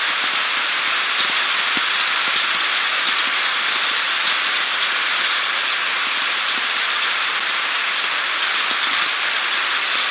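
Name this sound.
rain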